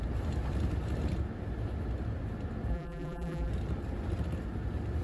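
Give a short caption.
Route bus driving, heard from inside the cabin.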